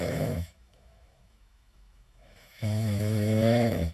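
Kitten snoring as it dozes off sitting up: one snore that ends about half a second in, then a second long snore near the three-second mark lasting over a second.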